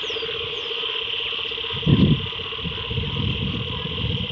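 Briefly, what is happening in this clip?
A steady chorus of frogs and insects calling around rain-filled ponds: a continuous high trill over a lower, rapidly pulsing buzz. Intermittent low rumbles come and go on the microphone.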